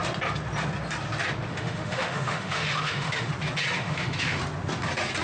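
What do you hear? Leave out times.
Long metal serving spoon scraping and clinking against an aluminium pot as chicken curry is ladled out.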